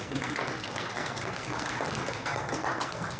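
Congregation applauding, many hands clapping together, fading away near the end.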